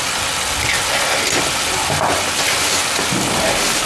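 Grated onion and tomato paste frying in oil in a pan, sizzling steadily, with a few light knocks about halfway through.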